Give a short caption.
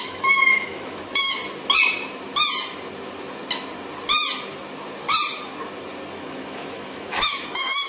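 A dog chewing a squeaky toy, squeezing out short, high squeaks over and over in quick irregular runs.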